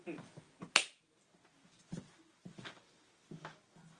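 A single sharp hand clap about a second in, used as a slate mark to sync the take.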